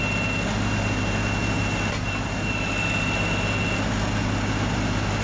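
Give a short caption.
LS compact tractor's diesel engine running steadily as its loader grapple works a pile of logs. A high thin whine comes and goes several times, and there are a few sharp knocks.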